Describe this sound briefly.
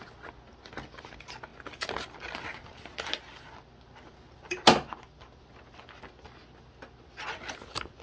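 Trading cards being handled and slid into a ring binder's clear plastic pocket pages: scattered rustling, crinkling and light clicks of card against plastic.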